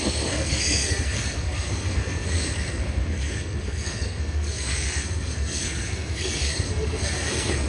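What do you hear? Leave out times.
Freight cars of a passing manifest train rolling by close up: a steady low rumble of steel wheels on rail, with scattered wheel clicks.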